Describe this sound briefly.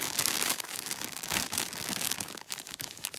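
Thin black plastic blind bag crinkling and crackling as hands crumple and work it open to reach the mini vinyl figure inside, a steady run of fine crackles.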